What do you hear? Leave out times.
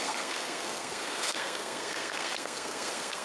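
Lake water lapping and washing against the side of a canoe under way.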